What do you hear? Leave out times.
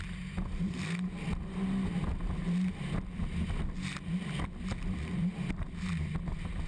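Sea-Doo 255 personal watercraft's supercharged four-stroke engine running at speed, its pitch wavering up and down as the craft bounces over the chop.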